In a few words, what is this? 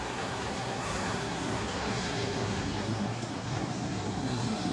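truck engine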